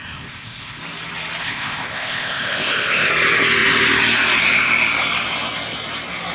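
A passing engine's rushing noise swells to its loudest around the middle, then eases off a little.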